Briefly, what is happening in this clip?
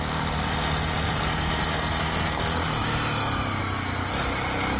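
Honda XRE trail motorcycle's single-cylinder engine running as it climbs a gravel track, under a steady rush of wind and tyre noise.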